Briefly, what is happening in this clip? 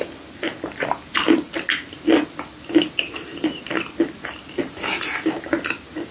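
Close-miked chewing of dry chalk: quiet, irregular crunches and clicks as the chalk breaks between the teeth.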